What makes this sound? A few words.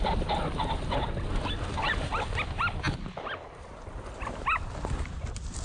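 shotgun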